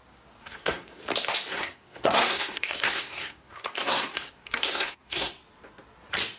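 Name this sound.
slime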